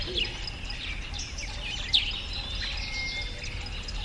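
Small songbirds chirping in quick short calls, the loudest about two seconds in, with a thin held whistle a little after three seconds, over a steady low rumble.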